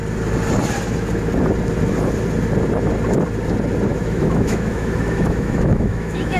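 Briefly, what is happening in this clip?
A vehicle's engine runs steadily, heard from inside the moving vehicle along with road noise.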